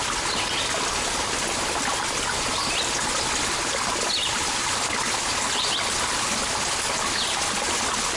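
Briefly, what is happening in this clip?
Water trickling steadily down a rock face in a thin waterfall.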